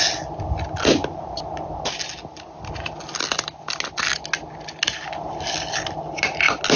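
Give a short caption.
Small plastic and metal toy containers being twisted and snapped open, with scattered clicks and taps and a quick run of clicks.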